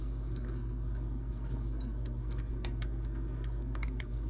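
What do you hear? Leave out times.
Scattered light metallic clinks and handling noises from copper pipe fittings and hand tools as they are wiped with a shop cloth, over a steady low hum.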